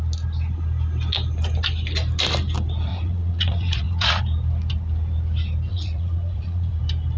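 Irregular small clicks and taps of metal tweezers against a multimeter's circuit board and plastic case while a tiny surface-mount resistor is positioned, mostly in the first five seconds, over a steady low hum.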